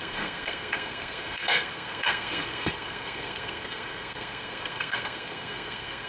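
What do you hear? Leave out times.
Sparse, irregular light clicks and taps from handling a book as it is picked up and opened.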